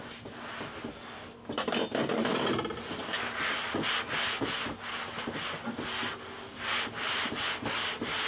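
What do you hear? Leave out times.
Utensils handled on a table.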